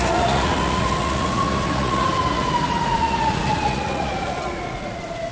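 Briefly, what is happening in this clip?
A siren wailing as the track ends. It makes one slow rise and fall.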